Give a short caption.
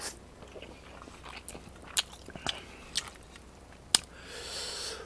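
A man slurping and chewing instant ramyeon noodles: many short, sharp slurps and mouth noises.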